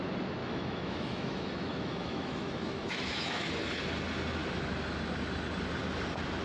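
Steady city street traffic noise. About two and a half seconds in, a sudden louder rush of noise lasts about a second, followed by a low hum.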